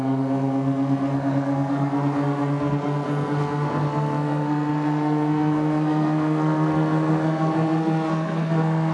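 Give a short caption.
Car engine heard from inside the cabin, accelerating in fifth gear: one steady drone whose pitch climbs slowly and evenly.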